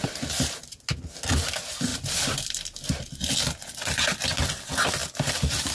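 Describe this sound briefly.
A knife slitting the packing tape and black plastic wrap of a parcel, with scraping, crinkling and tearing of the plastic.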